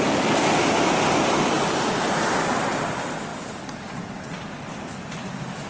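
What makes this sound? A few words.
dog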